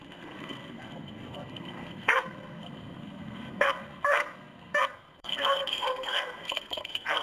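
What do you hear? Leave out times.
Belgian Shepherd (Tervueren) dog barking.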